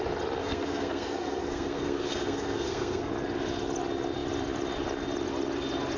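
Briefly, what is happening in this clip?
Italian Navy SH-101A (AgustaWestland AW101) three-engined helicopter flying close by: a steady, loud rotor and turbine noise with a faint high whine over it.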